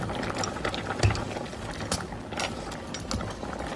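Mung bean soup boiling in a stainless steel pot, with a few short clicks and knocks; near the end a spoon stirs the pot.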